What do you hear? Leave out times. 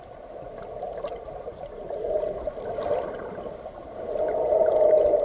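Water sloshing and gurgling, heard muffled through a camera held underwater, swelling and fading with scattered small clicks.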